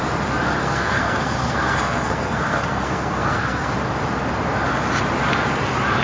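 A bird calling over and over in short notes, about one or two a second, over a steady low background hum.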